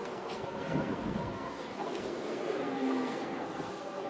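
Murmur of visitors inside a large, echoing church: low voices and movement over a faint steady hum, with a soft thump about a second in.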